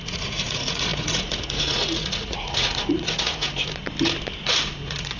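Thin clear plastic film being peeled off a plastic ready-meal tray, crinkling and crackling in quick irregular snaps, with two louder crackles about two and a half seconds in and near the end.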